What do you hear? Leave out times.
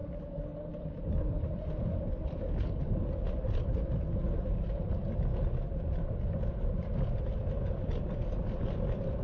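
Riding noise from a bicycle on city streets: a low rumble of wind on the microphone, a steady hum, and scattered clicks and rattles.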